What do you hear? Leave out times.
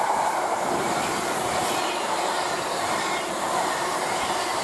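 A Class 66 diesel-electric locomotive, with an EMD two-stroke V12 engine, passes slowly at the head of a container freight train.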